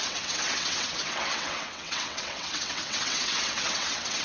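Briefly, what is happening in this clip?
Hail pelting a wooden deck and a glass door: a dense, steady clatter of countless small hits.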